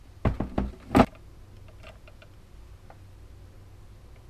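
Handling of a soldering iron and a plastic taillight housing on a workbench: a few loud knocks and a sharp click between half a second and one and a half seconds in, then faint scattered ticks.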